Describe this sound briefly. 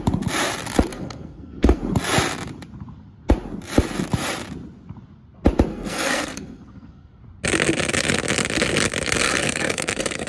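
Ten 1.2-inch roman candles firing together: a rapid, irregular string of launch thumps and popping bursts, with a few brief lulls.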